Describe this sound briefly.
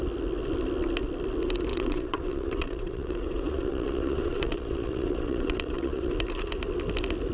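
Steady loud rush of wind and tyre noise on the camera's microphone as a mountain bike descends a paved road at high speed, with frequent small rattles and clicks from bumps and potholes in the asphalt.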